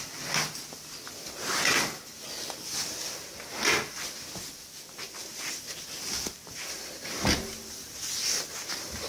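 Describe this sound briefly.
A handful of separate sharp knocks or thumps, with faint rustling between them.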